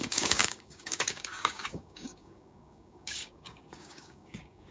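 A clear plastic sleeve crinkling as a photobook is handled. This gives way to quieter, scattered rustles and soft taps of paper photo pages being unfolded, with one brief louder rustle a little past the middle.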